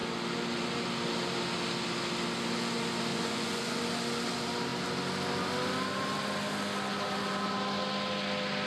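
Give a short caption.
John Deere 8600i forage harvester and a tractor running together under harvesting load, a steady engine hum that grows louder as the machines come closer.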